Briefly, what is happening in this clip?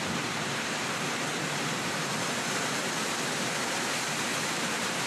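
Steady rush of a thunderstorm's gusting wind and rain, heard through a window, with no separate knocks or tones.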